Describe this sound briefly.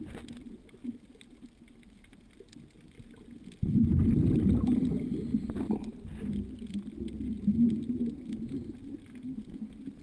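Muffled underwater rumble of a diver's exhaled bubbles, heard through a camera housing.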